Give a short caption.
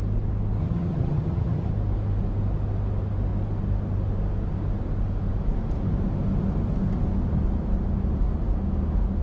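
BMW F90 M5's twin-turbo V8 cruising with its Capristo valved exhaust open: a steady low drone heard from inside the cabin.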